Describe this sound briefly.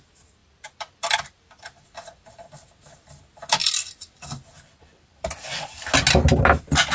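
Small clicks and knocks of a screwdriver working screws out of a plastic RC truck cab, with the plastic body and small parts tapping and rattling as they are handled.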